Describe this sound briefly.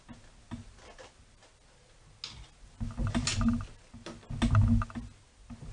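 Irregular clicking and rubbing in several short bouts as a rubber carburettor inlet boot and its clamp are pushed and worked by hand onto a Honda CBR400's cylinder-head inlet stub.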